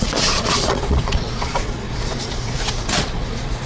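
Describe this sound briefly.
A lidded trading-card box being handled: a few short scrapes and taps as it is turned over and its lid is worked loose.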